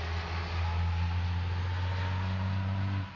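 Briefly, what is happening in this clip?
A Dodge Ram SRT-10 pickup with its 8.3-litre V10 and a semi truck drag racing from the launch, both engines at full throttle. The engine note climbs and drops back at each upshift, several times over the run.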